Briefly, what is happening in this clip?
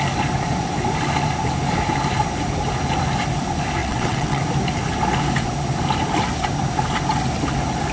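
Shallow creek water running steadily over stones.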